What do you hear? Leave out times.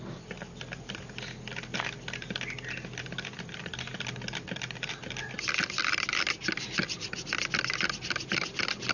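A small wire whisk twirled between the palms like a curd churner, rattling fast against a glass tumbler as coffee, sugar and hot water are beaten into a thick dalgona cream. There are two bouts of rapid clicking.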